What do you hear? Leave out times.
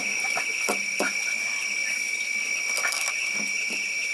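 A steady high insect chorus.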